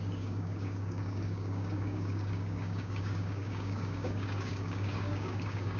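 Soy-sauce stew of beef and vegetables simmering in a frying pan with a soft bubbling and faint crackles, over a steady low hum.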